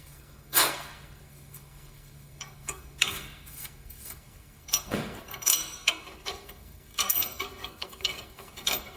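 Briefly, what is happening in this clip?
Scattered metal clinks and taps from U-bolt nuts, washers and the steel bracket being handled and started on the leaf-spring U-bolts of a Ford F450, with a few louder sharp metal knocks.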